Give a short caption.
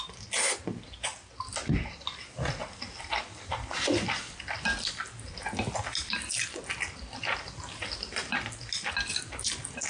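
Close-up eating sounds.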